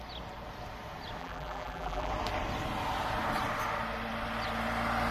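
Scania truck approaching along the road, its engine and tyre noise growing steadily louder; a steady engine hum comes in over the second half.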